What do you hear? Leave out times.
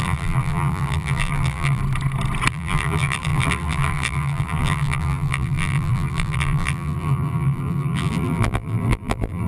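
Mountain bike riding fast over a gravel trail, heard from a camera mounted on the bike: a steady low drone of wind and rolling tyres with frequent small knocks and rattles from the bike over stones.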